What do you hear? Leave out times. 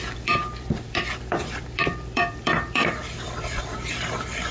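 Wooden spatula knocking and scraping against a nonstick frying pan while stirring melting butter and chopped garlic.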